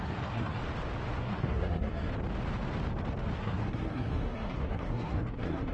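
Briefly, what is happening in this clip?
Wind rushing and buffeting over the microphone outside the window of a moving passenger train, with the train's running noise underneath, steady throughout.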